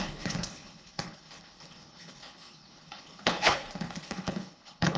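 Axe packaging being handled and folded on a wooden workbench: irregular rustling and crinkling with a few sharp knocks, the loudest about three and a half seconds in.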